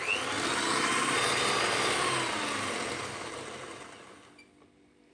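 Electric hand mixer running with its beaters in a bowl of chantilly cream powder and peach syrup, whipping it into cream. The motor starts about a third of half a second in with a short rising whine, then fades away over the last couple of seconds.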